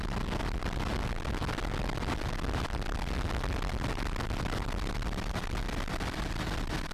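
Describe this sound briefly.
Dodge Ram W150 pickup's engine running at idle.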